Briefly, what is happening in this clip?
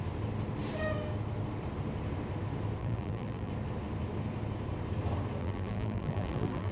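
Inside a NABI 40-foot transit bus with a Cummins ISL9 inline-six diesel and ZF Ecolife six-speed automatic transmission: steady engine and drivetrain rumble, with a thin whine from the transmission.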